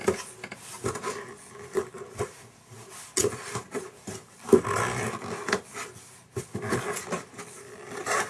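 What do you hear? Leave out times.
Cardboard of a diaper box scraping, rubbing and knocking irregularly as a baby sitting in it grabs and pushes at its edges and flaps.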